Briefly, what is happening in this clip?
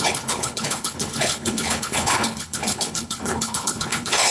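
An egg omelette frying in oil in a non-stick pan on a gas hob, with eggs boiling in a saucepan beside it, giving a steady fast crackle. A few sharp knocks and clatters break in now and then, the loudest late on.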